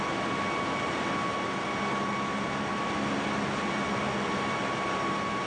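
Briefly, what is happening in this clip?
Steady drone of a ship's engine-room machinery running, a constant high whine over a low hum.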